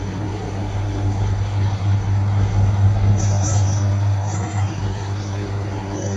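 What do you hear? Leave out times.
Otis traction passenger lift car running in its shaft, heard from inside the car: a steady low hum and rumble, with a higher hum that comes and goes and a few faint high squeaks.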